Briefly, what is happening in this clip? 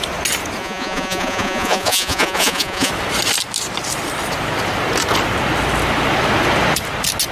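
Machete chopping green bamboo: sharp, bright knocks in irregular quick runs, over a steady background hiss.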